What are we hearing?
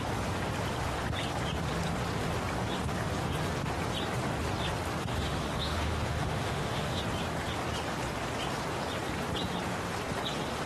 Light Rain with Birds in the background.
rain, birds, light, field-recording, nature